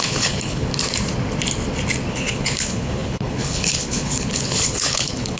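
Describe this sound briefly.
Paper wrapper of a block of butter crinkling and rustling as it is peeled open, in short scattered crackles over a faint steady low hum.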